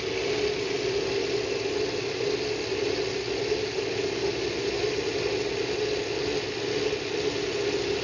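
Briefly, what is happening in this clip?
Ford Cosworth V8 racing engine of a Lola LC88 Formula One car idling steadily, heard close up at the open engine bay, with an even, unchanging note and no revving.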